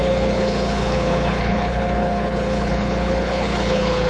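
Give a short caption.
Engine of an amphibious all-terrain vehicle running steadily as it drives through floodwater, its pitch wavering slightly.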